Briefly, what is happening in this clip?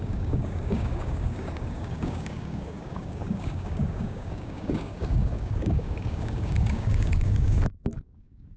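Wind rumbling on the camera microphone.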